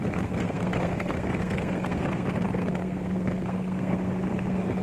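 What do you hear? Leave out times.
Gyrocopter in flight: its engine and propeller run at a constant drone with one steady hum, under a heavy rush of wind.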